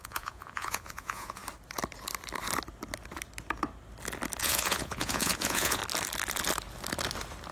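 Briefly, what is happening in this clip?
Handling noise from a toy Hitachi EH3500AC-II dump truck and its cardboard box: scattered clicks, taps and rustling.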